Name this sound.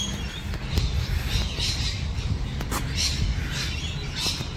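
bird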